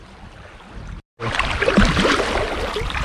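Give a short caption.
Lake water splashing and sloshing as hands scrub clothing in the shallows at a rock's edge, with many small splashes.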